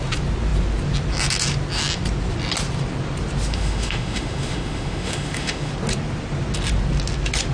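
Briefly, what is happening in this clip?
Scattered small snips and clicks as a piece of leather is trimmed and handled by hand, over a low steady hum.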